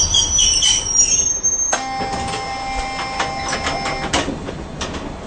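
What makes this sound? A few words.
tram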